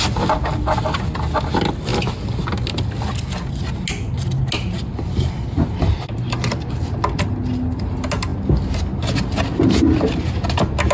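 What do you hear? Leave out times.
Scattered clicks, snaps and light rattles of plastic wiring-harness push rivets and electrical connectors being pushed into place on an engine.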